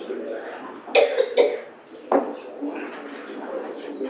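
Murmur of people talking in a large room, with a person coughing twice about a second in and once more shortly after.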